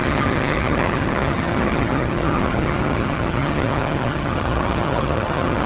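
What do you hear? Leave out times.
Avro RJ85's four Honeywell LF507 turbofan engines running at taxi power, a steady jet noise with a faint high whine.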